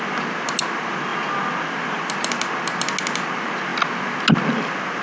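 Scattered clicks of a computer keyboard and mouse over a faint hiss, a few light taps in the middle and one louder knock about three-quarters of the way through.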